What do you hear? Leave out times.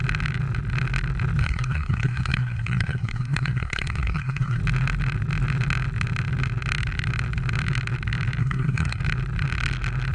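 Steady wind rush and tyre rumble of a road bicycle ridden fast on rough asphalt, heard through a bike-mounted action camera's microphone; mostly a deep, even rumble.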